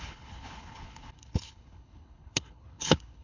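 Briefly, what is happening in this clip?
A ferro rod (fire steel) struck again and again with a knife to throw sparks onto tinder: a couple of dozen sharp, short scrapes at uneven intervals.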